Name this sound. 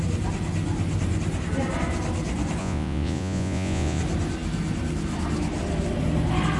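pencil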